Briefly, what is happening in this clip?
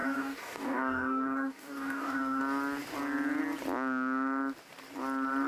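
Kintel frogs (Kaloula bullfrogs) calling from a rain puddle.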